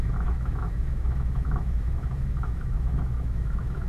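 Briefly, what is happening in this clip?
Land Rover 90 driving slowly along a wet, rocky track: a steady low engine drone, with many scattered clicks and knocks from stones and water under the tyres and the vehicle's body.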